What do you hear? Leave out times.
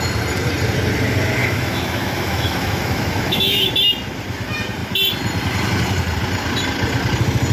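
Ashok Leyland buses driving slowly past with their engines running, over general road traffic.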